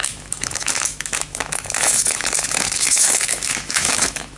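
Foil trading-card booster pack wrapper crinkling as it is torn open: a dense run of crackles, loudest from about two to three and a half seconds in, dying away shortly before the end.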